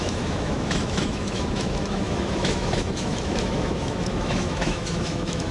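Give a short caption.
The Sóller tram, a vintage wooden electric tramcar, running along its track, heard from aboard. A steady low rumble is broken by irregular clicks and clacks from the wheels and rattling car.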